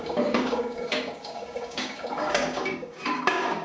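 Plastic door of a Stomacher 400 Circulator paddle blender being fitted back onto the machine: a series of knocks and clicks as the door is handled and slid into place.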